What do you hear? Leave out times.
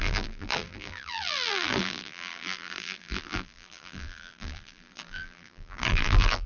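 Footsteps and knocks on the floor of an enclosed cargo-trailer camper as plastic containers are carried in and set down.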